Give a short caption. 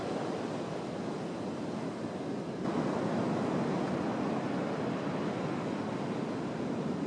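Heavy Pacific surf breaking and washing through rocks onto the beach: a continuous rush of white water.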